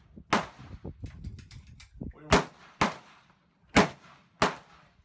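Gunshots at a firing range: about seven sharp shots at irregular intervals, each followed by a short echo.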